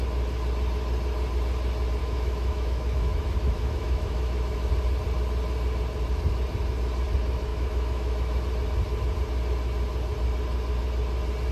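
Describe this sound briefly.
An engine idling steadily: a constant low rumble with an even hum over it that does not change.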